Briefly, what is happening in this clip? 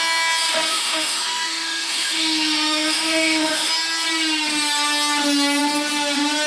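A few light knocks.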